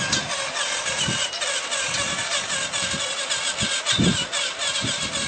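Small electric motor of a radio-controlled toy truck whining, its pitch wavering up and down, with a few low thuds, the loudest about three and a half seconds in.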